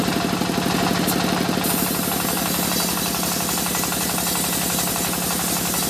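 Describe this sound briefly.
Sawmill saw running steadily with a low hum while its blade cuts lengthwise through a mahogany log.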